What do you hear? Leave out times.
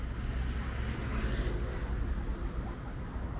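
City street traffic: a steady rumble of cars.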